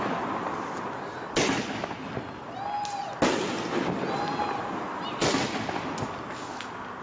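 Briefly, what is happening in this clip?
500-gram aerial repeater cake (AAH Fireworks Super Duper Stunt) firing shells.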